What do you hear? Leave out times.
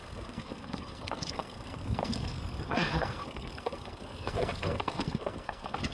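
YT Industries Capra AL Comp mountain bike descending a rocky dirt trail, its tyres rumbling and rattling over stones with many sharp clicks and knocks.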